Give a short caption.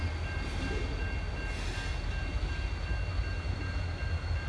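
CN diesel locomotive's engine rumbling low as it moves slowly away through a level crossing.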